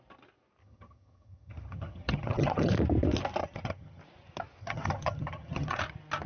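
Dry slash and branches cracking and crunching in a run of sharp knocks, loudest about two and a half seconds in, after a felled tree has landed. A Stihl 500i chainsaw idles faintly near the end.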